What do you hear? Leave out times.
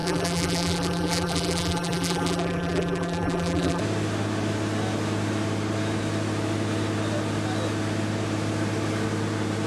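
Borewell drilling rig running steadily with a deep hum, while water and air gush out of the bore around the drill pipe, a sign that the bore has struck water.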